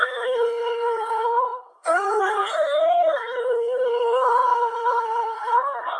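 Basenji howling in two long, wavering howls with a short break about one and a half seconds in. The second howl holds a steady pitch for a while before wobbling at the end.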